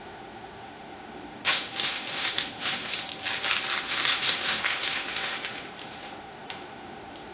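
Clear plastic bag crinkling as a small squishy toy is unwrapped from it, starting about one and a half seconds in and going on for about four and a half seconds, with a couple of short ticks after it stops.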